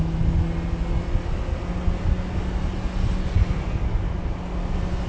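Turbocharged Mazda Miata four-cylinder engine in an Exomotive Exocet, running under way at a steady cruise, heard from the open cockpit with heavy wind and road rumble. About a second and a half in the engine note drops out briefly, then returns a little higher in pitch.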